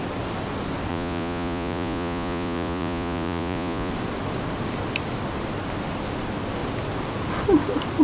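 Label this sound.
cricket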